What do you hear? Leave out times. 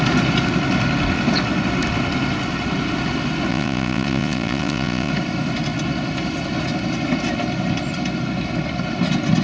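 John Deere tractor's diesel engine running under load while pulling a plough through the soil.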